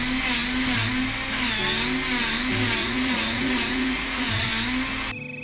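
Dremel rotary tool with a sanding drum running at high speed and sanding a small piece of ash wood, its pitch wavering as the load changes; it cuts off abruptly about five seconds in.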